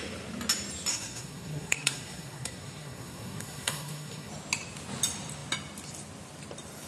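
Metal spoons clinking and scraping against ceramic plates and a bowl as rice is served at the table, in about a dozen scattered, irregular clinks over a low steady hum.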